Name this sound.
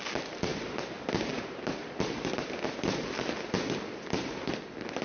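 fireworks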